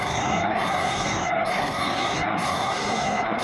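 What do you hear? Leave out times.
Homemade belt-driven wood lathe running with a steady hum while a hand-held turning tool cuts the face of a spinning wooden bowl blank.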